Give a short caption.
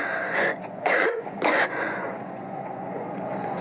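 A woman coughing.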